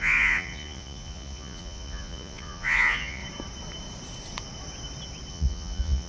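A crow cawing twice, a few seconds apart, each caw short.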